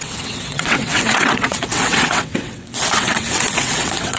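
Plastic rubbish bags crinkling and rustling as a hand rummages through them, in irregular bursts, loudest between about one and two seconds in, with a short lull before it picks up again.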